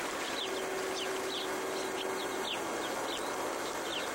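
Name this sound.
birds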